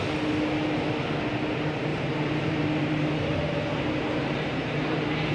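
Steady mechanical drone of an indoor pool hall's ventilation: an even rushing noise with a low hum running under it.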